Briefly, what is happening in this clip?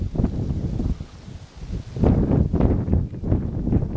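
Loud, irregular rustling and rumbling noise that comes in surges, with quieter stretches in between.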